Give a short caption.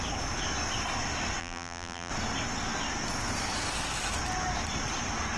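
Insects, crickets by the sound of it, keeping up a steady high-pitched chirring drone, with a few scattered sharp little clicks over it.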